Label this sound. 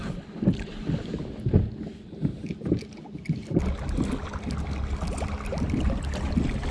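boat motor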